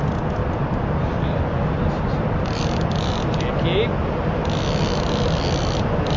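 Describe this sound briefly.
Steady low rumble of an outboard motor and city traffic.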